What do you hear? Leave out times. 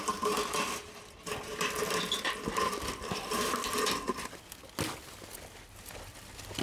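Dry brushwood and twigs snapped and crushed into a metal fire pit, in bursts of dense crackling and sharp cracks.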